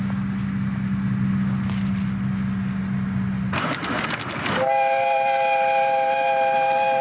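A steady low engine hum, then about a second of loud hiss. Just before the halfway point a narrow-gauge steam locomotive's whistle starts, sounding one long, steady chord of several notes.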